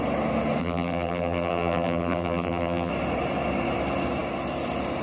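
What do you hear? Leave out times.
Diesel engines of several working excavators running with a steady drone.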